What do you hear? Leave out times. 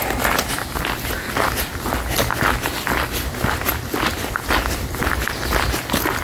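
Footsteps crunching on a crushed-gravel trail at a steady walking pace, over a low, steady rumble.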